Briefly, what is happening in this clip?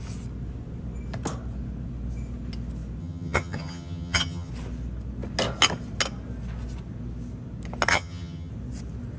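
Glass pasta sauce jars clinking against each other and the wire shopping cart as they are taken off the shelf and loaded in: a dozen or so sharp, irregular clinks over a steady low hum.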